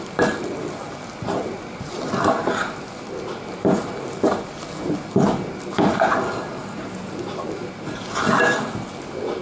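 A metal spoon stirring soft, wet dough in a glass bowl: quiet squelching scrapes, broken by several sharp clicks as the spoon knocks against the glass.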